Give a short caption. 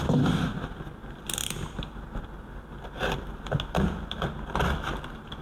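A parcel being opened by hand: irregular clicks, scrapes and rustles of the packaging.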